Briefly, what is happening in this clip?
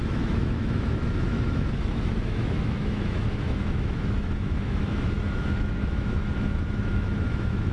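Kawasaki Z900's inline-four engine running under way.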